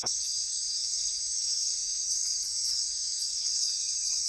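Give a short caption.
Dense night-time chorus of tropical rainforest insects: a steady, shrill trilling.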